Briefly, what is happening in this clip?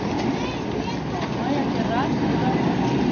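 City street traffic around the 1913 Oslo tram no. 87, with people's voices now and then.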